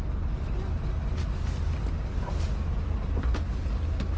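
Wind buffeting the microphone as a steady, uneven low rumble, with a few light knocks.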